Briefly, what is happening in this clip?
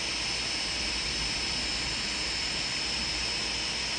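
Steady hiss with a thin, high-pitched whine held at one pitch throughout; no distinct events.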